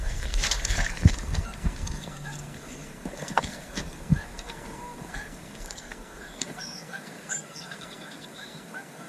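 Knocks and rustling as a freshly landed northern pike is handled on a muddy riverbank, loudest in the first few seconds. Then geese honk in the distance, a run of short calls about twice a second.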